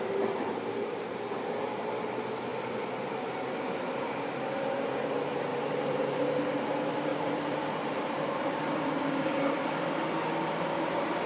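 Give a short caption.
Electric commuter train accelerating, heard from inside the carriage: the motors' whine rises slowly and steadily in pitch while the running noise grows louder.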